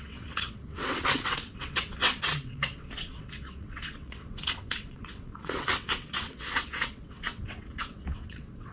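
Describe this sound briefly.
A person chewing and biting food close to the microphone, with dense wet mouth clicks and smacks.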